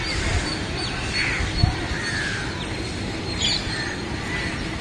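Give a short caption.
Birds calling over a steady outdoor hush.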